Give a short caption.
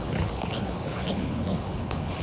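Group of piglets grunting softly as they root and trot through dry leaf litter and brush, with scattered crackles and snaps of twigs underfoot.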